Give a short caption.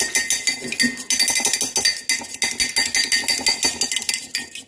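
A metal fork beating a raw egg in a ceramic mug.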